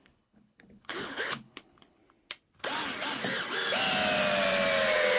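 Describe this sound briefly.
Einhell TE-CD 18/40 cordless drill-driver driving a screw into wood. After a few light handling clicks.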